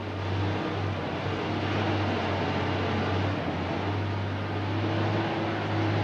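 Diesel engine of a heavy rubber-tyred underground mine loader running hard, a loud steady engine noise with a low drone that dips briefly a few times.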